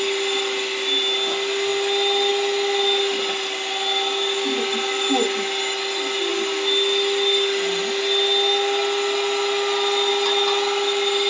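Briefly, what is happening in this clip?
Handheld electric mixer running steadily at one speed, a constant motor whine as its beaters whip butter cake batter in a stainless steel bowl while eggs are beaten in one at a time.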